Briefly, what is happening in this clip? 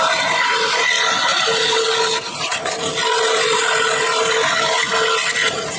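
DeWalt scroll saw running with its blade cutting through wood: a steady motor hum with a rasping cut over it.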